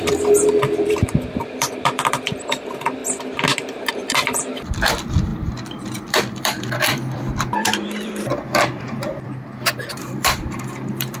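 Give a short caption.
Irregular sharp clicks and taps of hard plastic and small steel ball bearings handled and pressed into the hubs of 3D-printed plastic wheels, with the wheels being fitted onto plastic suspension arms.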